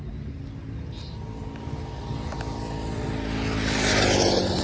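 A motor vehicle driving past: engine hum and tyre noise build up, peak about four seconds in, then begin to fade.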